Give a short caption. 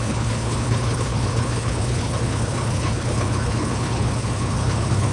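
Ride-on garden tractor's air-cooled twin-cylinder engine catching at the turn of the key and settling into a steady idle. The rebuilt engine runs after standing for a year.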